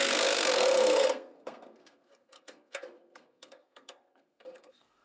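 Cordless ratchet spinning a quarter-inch bolt into sheet metal for about a second and a half, then stopping, followed by a string of irregular sharp clicks as the bolt is worked tight.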